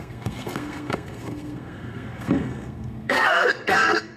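Light clicks and knocks of a cardboard box and packaging being handled, then, about three seconds in, a man's voice in several loud short bursts.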